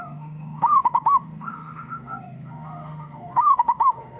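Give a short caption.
Zebra dove (perkutut) cooing: repeated phrases of quick, rolling coos.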